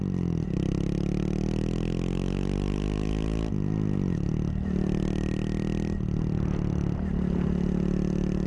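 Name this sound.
motorcycle engine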